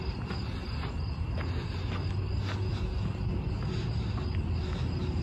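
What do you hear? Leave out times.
Crickets chirping steadily in a summer night, over a low rumble.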